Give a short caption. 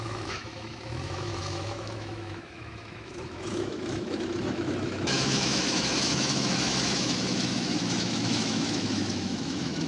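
Diesel engines of a JCB 3DX backhoe loader and a Mahindra 415 DI tractor running, the engine note rising and falling as the machine is worked.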